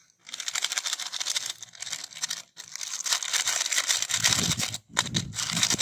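Small plastic spice sachets crinkling and tearing as they are cut open and squeezed out, a dense crackly rustle with two short breaks.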